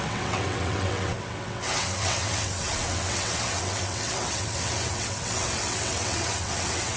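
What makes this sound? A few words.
spray gun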